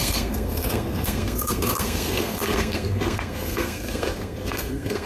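People chewing snacks with small crunches and scattered soft clicks.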